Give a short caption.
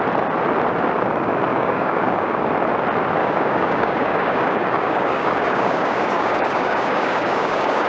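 Steady rushing noise of an FPV Raptor electric RC plane in flight, picked up by its onboard camera. Airflow and the motor and propeller blend into one even rush with no clear tone, holding level throughout.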